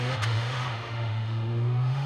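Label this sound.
UTV engine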